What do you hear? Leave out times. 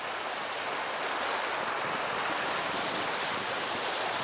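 Small sea waves breaking and washing onto the shore.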